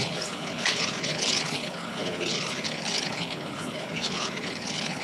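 Ball running around the track of a spinning roulette wheel: a faint, steady whirr, with one sharp click about half a second in.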